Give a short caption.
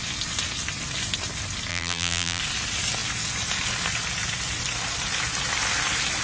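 Close-miked eating sounds: crunching, chewing and chopstick clicks over a steady crackling hiss.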